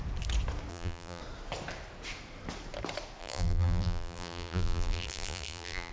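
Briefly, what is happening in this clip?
Scattered clicks, knocks and low thumps of handling and moving about, with a door being opened.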